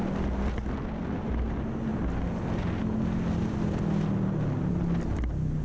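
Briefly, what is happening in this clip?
Yamaha NMAX 155 scooter's single-cylinder engine running on the move, its pitch rising and falling with the throttle, with wind rushing over the helmet-mounted microphone.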